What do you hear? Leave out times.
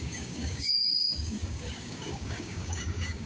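Freight cars of a Union Pacific manifest train rolling past: a steady, pulsing wheel-on-rail rumble.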